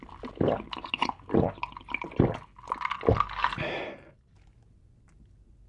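Gulping an iced drink straight from a glass jar: about four loud swallows roughly a second apart, with the liquid sloshing in the jar. The drinking stops about three and a half seconds in.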